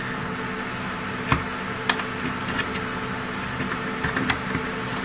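Light, irregular clicks and taps of thin printed-circuit-board panels knocking against each other as they are slotted together into a small box, the sharpest about one and a half seconds in.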